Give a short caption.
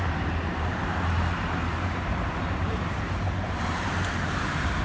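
Steady road traffic running past, with a constant low hum under a dense outdoor noise bed.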